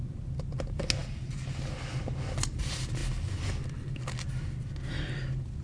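Book pages being turned and handled: a few sharp paper clicks and crinkly rustles, over a steady low hum.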